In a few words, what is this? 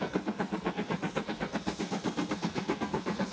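steam locomotive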